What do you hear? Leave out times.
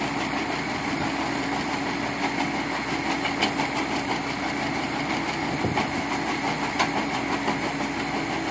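Caterpillar backhoe loader's diesel engine running steadily under load, driving a crusher bucket on the front loader arm that is breaking stone into gravel, with a constant stream of small crunching knocks from the stone.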